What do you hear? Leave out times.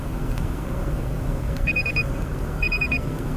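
Steady road and engine noise heard inside a car's cabin at highway speed.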